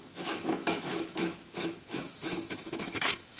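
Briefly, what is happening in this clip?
Steel spanners and a drill mandrel clinking and rattling against a steel bench top, with scraping and rubbing, as a worn-down strip disc is unscrewed from the mandrel. There are several sharp metal knocks.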